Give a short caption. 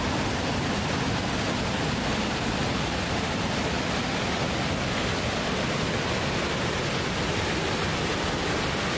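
Waterfall rushing steadily, an even hissing wash of falling water.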